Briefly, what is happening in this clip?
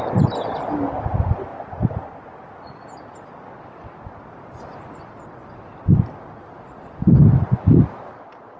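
Outdoor ambience.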